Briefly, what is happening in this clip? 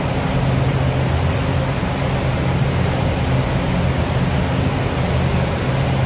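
Paint spray booth air handling running steadily with a low hum.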